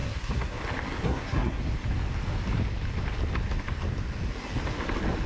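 Heavy wind noise buffeting the microphone of a camera on a mountain bike riding fast downhill, with scattered knocks and rattles from the bike over rough trail.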